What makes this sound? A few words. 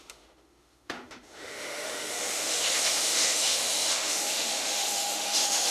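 handheld vacuum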